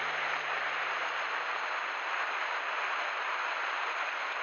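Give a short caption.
Mountain stream rushing over small cascades between boulders: a steady, even rush of white water.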